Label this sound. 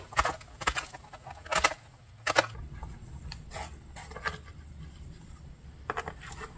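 hole punch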